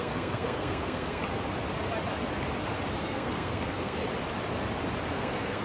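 Shallow river water rushing over rocks: a steady, even rush.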